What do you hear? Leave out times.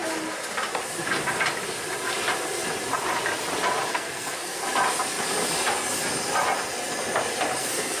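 GNR N2 0-6-2 tank steam locomotive No. 1744 passing close by: steam hissing with irregular metallic clanks from its wheels and running gear on the rails.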